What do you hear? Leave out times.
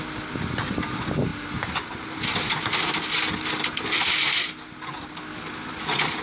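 JCB 3CX backhoe loader's diesel engine running steadily while its backhoe bucket pushes and drags steel rebar, the bars clanking and scraping against each other at irregular intervals.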